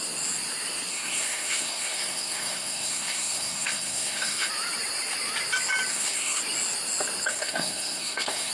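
Steady high-pitched chorus of insects, crickets among them, with a pulsing chirp in it. A few light clicks and knocks come through over it in the second half, the sharpest near the end.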